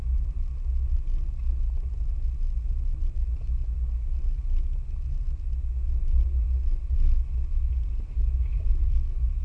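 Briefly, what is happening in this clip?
Low, steady rumble of a 4x4 vehicle working slowly along an off-road trail.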